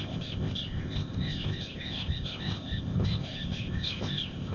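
Birds chirping, many short, quick notes overlapping, busiest in the middle, over a steady low rumble.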